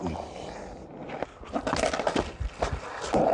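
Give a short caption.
Skateboard wheels rolling over rough asphalt, with a series of sharp wooden clacks as the board's deck and tail hit the pavement.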